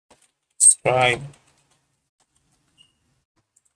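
A few faint computer-keyboard clicks as a short command is typed and run, broken by one short spoken word about a second in; otherwise near silence.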